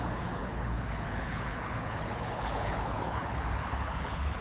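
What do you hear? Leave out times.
Road traffic noise, swelling and fading as vehicles pass.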